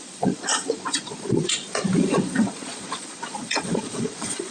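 Close-miked chewing and mouth sounds, with scattered sharp wet clicks and smacks at irregular intervals.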